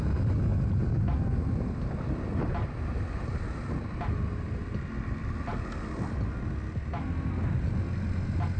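Wind buffeting the microphone over the low rumble of a Honda Elite CH80 scooter's 80 cc four-stroke engine and tyres as it rides along a street. It eases off through the middle and picks up again near the end. A light click repeats about every second and a half.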